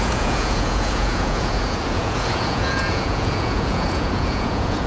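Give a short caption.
Downtown city traffic heard from a rooftop: a steady, even wash of distant vehicles.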